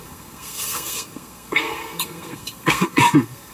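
A man coughing, with a couple of short, sudden coughs about two and a half seconds in and another near the end.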